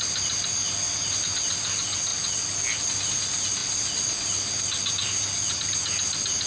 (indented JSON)
{
  "title": "Ubud, Bali, Indonesia - Night frogs and crickets",
  "date": "2014-04-13 22:00:00",
  "latitude": "-8.49",
  "longitude": "115.26",
  "altitude": "257",
  "timezone": "Asia/Makassar"
}